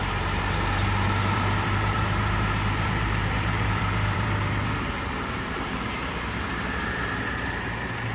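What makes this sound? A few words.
truck engine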